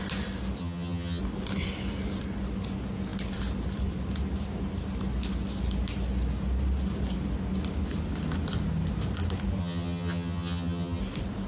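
Thick, many-layered A4 paper being folded and creased by hand: faint scattered crackles and rustles as fingers press the folds down.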